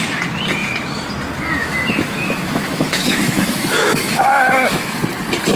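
Open-air background noise with scattered faint knocks. About four and a half seconds in comes a short high-pitched cry, and near the end a clatter as a riderless BMX bike tips over onto the ground.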